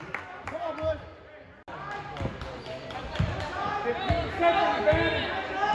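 Basketball dribbled on a hardwood gym floor, low bounces about a second apart, with several voices calling out over them. The sound breaks off briefly about two seconds in.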